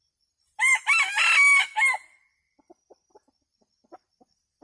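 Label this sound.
junglefowl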